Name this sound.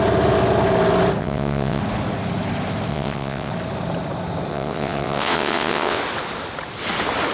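outboard motor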